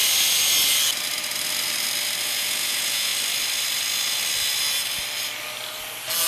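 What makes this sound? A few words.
power tools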